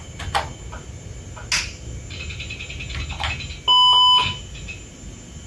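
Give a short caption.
486 EISA workstation starting up.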